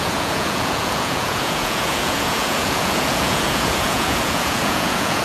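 Steady rush of ocean surf breaking on a beach, mixed with wind.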